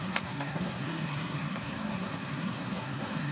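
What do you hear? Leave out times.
A steady low machine hum, like a motor or engine running.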